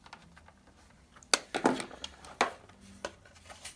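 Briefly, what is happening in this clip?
Light clicks and taps of a PlayStation 4's plastic and metal parts being handled during reassembly.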